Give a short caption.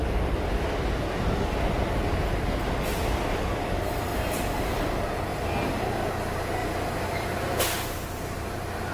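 R160 subway train stopped in an underground station: a steady low rumble and hum with a constant mid-pitched tone.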